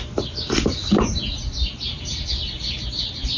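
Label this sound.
handling noise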